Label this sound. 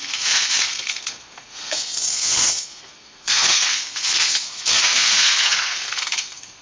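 pouring beads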